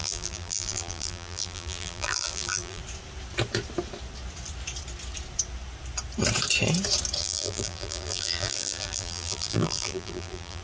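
Light, scattered clicks and taps of small screws and a screwdriver against a laptop's metal hard-drive bracket and plastic base as the bracket screws are put back in, with a couple of louder knocks past the middle.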